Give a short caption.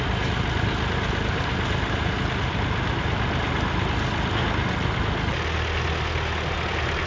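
Vintage tractor engines running steadily under load while pulling ploughs through stubble.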